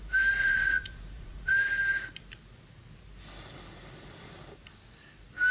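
A person whistling a steady single note in short blasts: two whistles of about half a second each, then a pause, and a longer held whistle starting near the end.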